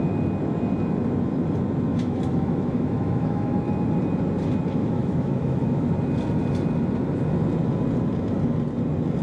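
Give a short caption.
Airbus A319's CFM56-5B turbofan engines at takeoff thrust during the takeoff roll, heard from inside the cabin over the wing.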